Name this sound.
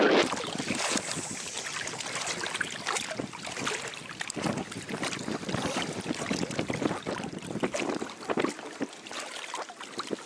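wind and water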